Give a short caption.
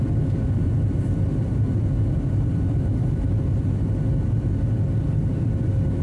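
Cabin noise of a Boeing 737-700 taxiing, heard from a seat over the wing. Its CFM56-7B engines run at low thrust as a steady deep rumble with a steady whine through it.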